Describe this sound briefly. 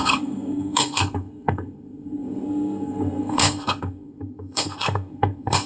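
Kitchen knife chopping red pepper on a chopping board: a dozen or so sharp, irregular knocks, some in quick pairs.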